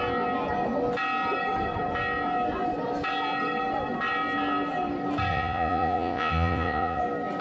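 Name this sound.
church bell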